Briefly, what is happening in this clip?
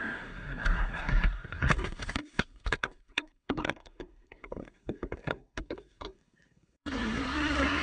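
A dirt-bike engine running.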